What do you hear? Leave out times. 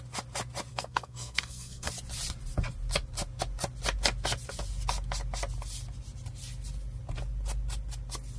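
Hands handling paper journal pages: rustling, rubbing and many small taps and clicks, with a few sharper taps, over a steady low hum.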